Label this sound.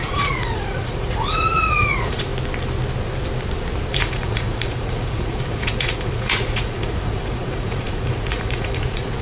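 kitten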